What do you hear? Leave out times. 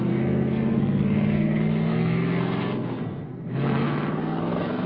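1970 Dodge Challenger's V8 accelerating hard across dirt.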